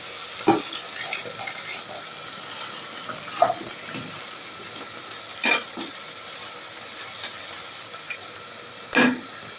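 Wooden spoon stirring bulgur in a nonstick pot over a steady sizzle, with four knocks of the spoon against the pot, the last and loudest near the end.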